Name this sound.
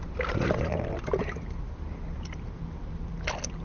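bucket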